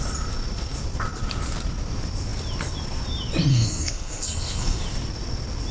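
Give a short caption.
Outdoor field ambience: birds chirping now and then over a steady high-pitched insect drone, with a few faint clicks.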